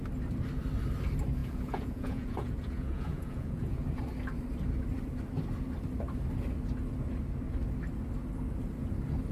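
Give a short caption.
Inside a car driving slowly over a rough unpaved stone road: a steady low rumble of engine and tyres.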